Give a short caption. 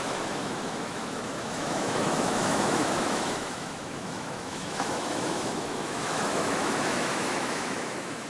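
Ocean surf breaking and washing up a sandy beach, swelling and fading with each wave.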